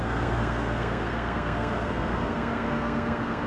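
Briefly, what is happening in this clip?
Steady road-traffic noise with a constant low engine hum.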